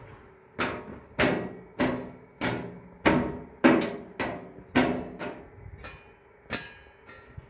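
A run of about ten sharp smacks on a tractor's sheet-metal body, roughly one every half second for six seconds, each ringing briefly.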